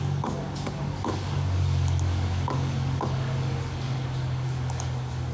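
Computer mouse clicking: four sharp single clicks, the last two about half a second apart, over a steady low hum.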